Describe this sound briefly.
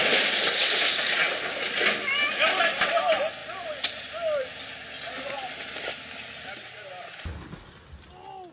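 Off-road vehicle noise with people exclaiming.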